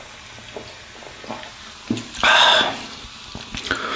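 A person taking a sip of beer from a glass mug: faint small handling sounds, then a short noisy sip lasting about half a second past the middle.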